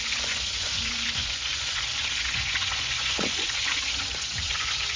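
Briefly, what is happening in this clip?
Fish frying in hot oil.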